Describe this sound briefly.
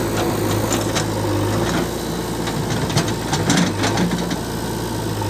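Diesel engines of a JCB 3DX backhoe loader and a farm tractor running steadily with a constant low hum.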